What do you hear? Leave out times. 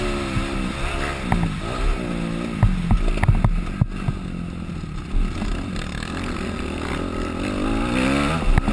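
Motocross bike engine ridden hard, its pitch repeatedly rising and falling as the throttle is opened and shut and gears change.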